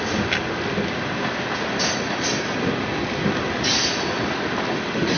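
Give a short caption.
Loaded coal hopper cars rolling by on curved track: a steady rumble of steel wheels on rail, with the wheels squealing high-pitched several times in short bursts.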